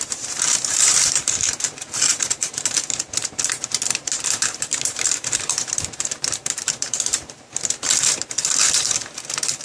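Tissue paper rustling and crinkling as hands unfold it inside a cardboard box, in a run of quick, irregular crackles with a short pause about seven seconds in.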